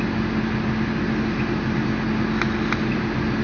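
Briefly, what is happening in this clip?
A steady low mechanical hum with a constant tone, unchanging throughout, with a few faint clicks scattered through it.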